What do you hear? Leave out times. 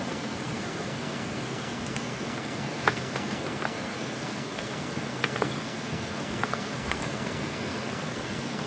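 Steady, even hiss like rain, with scattered light taps through it.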